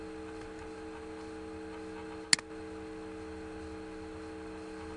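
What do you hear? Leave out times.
Steady electrical hum of room tone, broken by five sharp, separate clicks of a computer mouse as a wing outline is drawn.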